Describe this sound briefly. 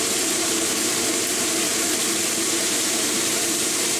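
Chicken pieces sizzling steadily in a hot frying pan over a gas flame, browning in their own rendered fat without added oil.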